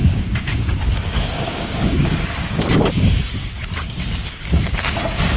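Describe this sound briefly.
Wind buffeting a pole-mounted action camera's microphone together with a snowboard hissing and spraying through deep powder snow.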